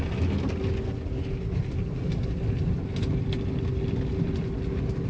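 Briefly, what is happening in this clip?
Cloth wash strips of a tunnel car wash slapping and scrubbing against a car's windows and body, heard from inside the car.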